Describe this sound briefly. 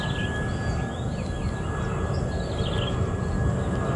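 Birds chirping and calling over a low, steady rumble that slowly grows louder.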